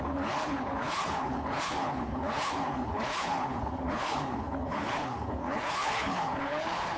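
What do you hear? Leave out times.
1981 Honda CBX1000's air-cooled inline-six engine blipped hard through an aftermarket exhaust: about ten quick revs, each rising and falling.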